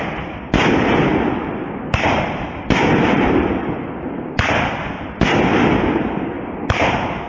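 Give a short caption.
Fireworks display.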